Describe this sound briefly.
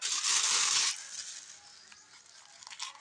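Plastic wrapping and paper stuffing crinkling and rustling as a new sandal is unwrapped by hand in its cardboard shoebox.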